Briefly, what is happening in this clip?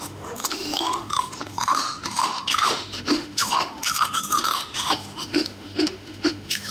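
Hard clear ice being bitten and chewed: a steady run of sharp, crackling crunches.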